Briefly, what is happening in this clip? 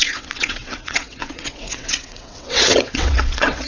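Close-miked chewing of frog meat, with many sharp, irregular crunches and wet mouth sounds.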